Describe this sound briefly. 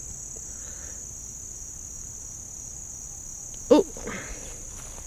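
A steady, high-pitched chorus of insects singing.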